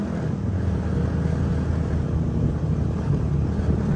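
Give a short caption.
Motorcycle engines running at riding speed, their pitch rising and falling as the riders open and close the throttle.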